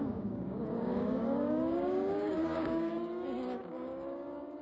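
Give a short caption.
Racing sport motorcycles on a start line.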